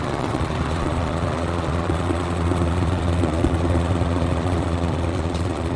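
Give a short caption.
A nearby engine running steadily at idle: a low, even hum.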